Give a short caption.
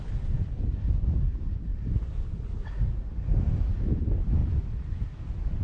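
Skis running fast through deep powder snow on a downhill run, a steady rushing hiss in repeated surges, with wind buffeting the microphone.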